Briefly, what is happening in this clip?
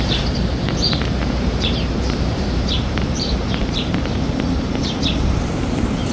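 Wind rumbling on the microphone, with small birds chirping in short, scattered high notes.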